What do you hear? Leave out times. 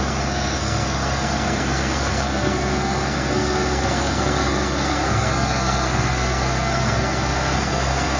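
Kubota M6040 tractor's four-cylinder diesel engine running steadily under load as it pulls a rotary tiller through wet paddy mud.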